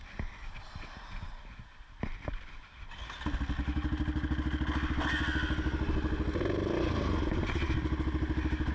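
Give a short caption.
Scattered knocks and clatter.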